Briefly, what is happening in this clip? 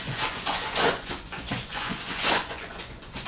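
Foil trading-card pack wrappers and a cardboard hobby box being handled.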